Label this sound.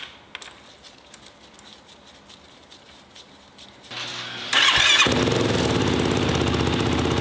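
ATV engine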